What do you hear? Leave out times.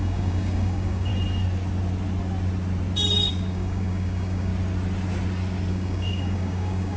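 A steel spatula scraping and clinking against an iron wok over a steady low hum.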